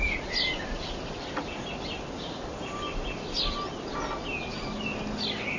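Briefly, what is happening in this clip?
Outdoor birdsong: scattered short chirps and whistled notes from songbirds, over a low background hiss. The notes come in small clusters, with some quick falling sweeps and a few short rising-and-falling whistles.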